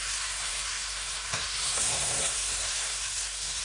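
Rice and diced vegetables sizzling in oil in a nonstick frying pan as a wooden spoon stirs them, the rice toasting in the oil. The sizzle swells briefly about two seconds in, and the spoon gives one light tap on the pan about one and a half seconds in.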